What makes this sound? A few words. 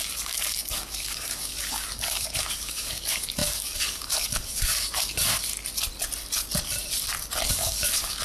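dough mixing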